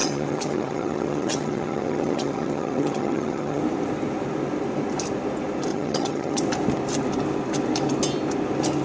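Beet sauce cooking in a stainless steel pot on an electric cooktop while a silicone spatula stirs it constantly. A steady hum and hiss with scattered light ticks.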